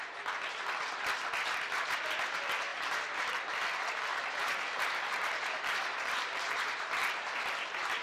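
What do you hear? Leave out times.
Arena crowd applauding after a badminton rally ends.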